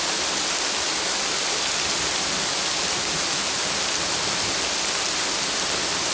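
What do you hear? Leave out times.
Steady rain falling on broad plant leaves, an even hiss with no breaks.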